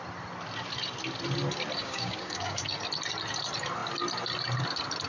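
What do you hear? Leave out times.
Potato chips frying in hot oil in a karahi.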